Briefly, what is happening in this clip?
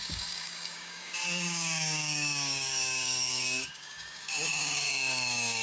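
High-speed rotary carving handpiece with a bur grinding a wood carving blank.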